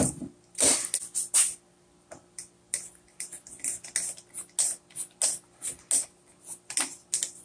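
Two knocks from a bar clamp being set on a guitar neck, then light, uneven clicking, about two clicks a second, as a threaded insert is driven into the neck by hand with a long-shafted insert driver.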